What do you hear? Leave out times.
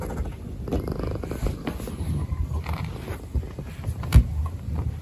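Domestic cat purring softly and steadily, a contented purr.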